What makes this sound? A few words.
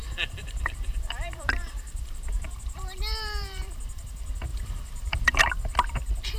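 toddler voice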